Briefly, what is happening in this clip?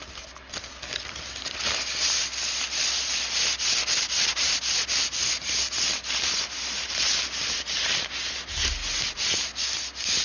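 A paper bag being crinkled and crumpled by hand.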